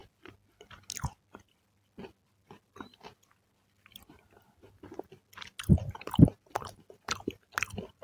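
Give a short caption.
Close-miked chewing of milk chocolate with whole hazelnuts and almonds: quiet, wet mouth sounds with small crunches as the nuts break.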